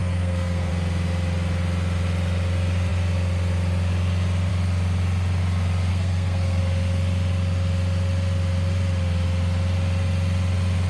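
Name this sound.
stump grinder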